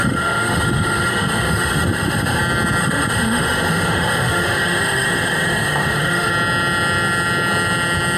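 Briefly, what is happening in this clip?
Steady low rumble of a car's engine and road noise heard from inside the cabin while rolling slowly, with a faint constant electrical whine.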